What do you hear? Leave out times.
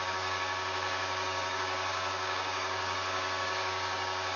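Bosch diesel injection pump test bench driving a Bosch H-series inline injection pump at a steady speed under test: a loud, steady machine hum with a whine on top.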